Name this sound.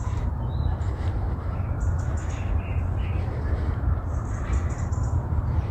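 bird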